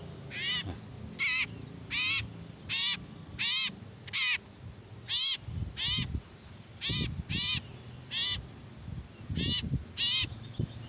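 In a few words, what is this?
bird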